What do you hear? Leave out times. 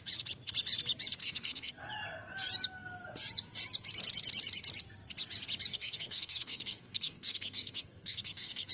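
Caged male olive-backed sunbird singing in long, rapid, very high chirping runs, phrase after phrase with short pauses between. This is the fast "nembak" singing that bird keepers play as a lure to get other birds to sing.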